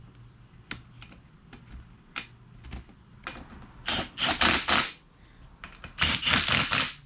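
A ratchet wrench clicking in two quick runs, each about a second long, as bolts are run into the seat frame. Scattered small clicks and knocks of hardware come before them.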